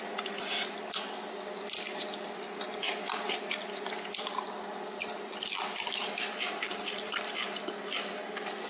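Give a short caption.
Close-up chewing of spicy stir-fried pork cartilage (odolbbyeo), with many short, crisp crunches scattered throughout as the gristle is bitten, over a steady low hum.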